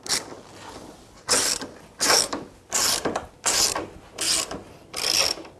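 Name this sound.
jack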